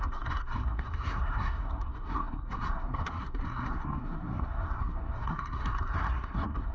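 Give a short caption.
Traxxas Raptor R RC truck driving over snowy grass, heard through a camera mounted on the truck.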